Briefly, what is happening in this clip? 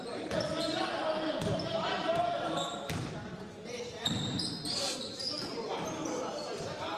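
Indoor basketball game sounds: a ball bouncing on a hardwood court amid the overlapping shouts and chatter of players and spectators, echoing in a large gym.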